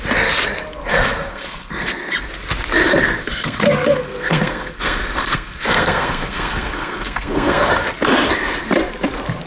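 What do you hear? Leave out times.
Mountain bike riding down a rough trail: irregular knocks and clattering of the bike over bumps.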